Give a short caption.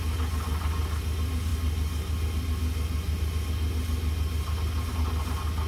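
Small lathe motor running at a steady speed with a strong low hum, spinning a pen blank on a mandrel. A faint soft rubbing comes and goes as a pad is held against the turning blank to sand or polish it.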